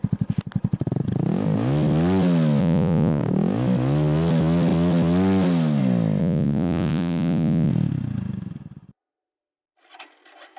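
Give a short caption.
TVS Apache RTR 200 4V's single-cylinder engine on its stock exhaust, revved again and again while the bike stands still.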